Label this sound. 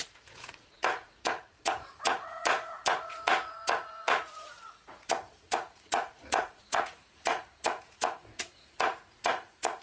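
knife chopping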